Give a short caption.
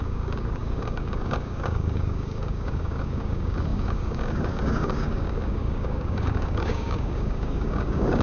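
Steady low rumble of street traffic and vehicle engines, with a few short clicks.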